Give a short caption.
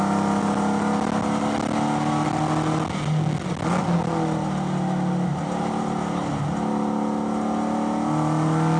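Chevrolet Corvette V8 race engine heard from inside the car at high revs. Its pitch rises and falls through the corners, with brief dips as the driver lifts and downshifts from fourth to third gear.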